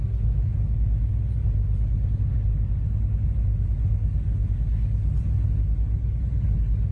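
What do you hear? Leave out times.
Boat's engine running steadily under way, a loud, even low rumble heard from on board.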